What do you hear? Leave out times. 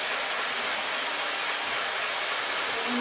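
Bongioanni 1300 multi-head sawmill machine running with a steady hiss as boards are sawn.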